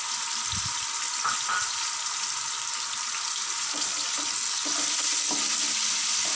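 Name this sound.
frying oil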